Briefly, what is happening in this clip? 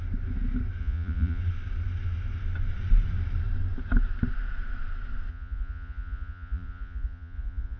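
Wind buffeting a GoPro's microphone in paraglider flight: a steady low rumble.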